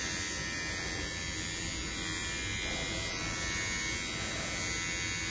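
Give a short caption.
Small battery-powered pet trimmer buzzing steadily as it clips the fur around a dog's eyes.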